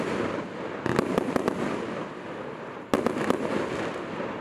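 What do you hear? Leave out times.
Celtic Fireworks 'Chop On' firework cake firing, a rapid run of shots and crackling bursts.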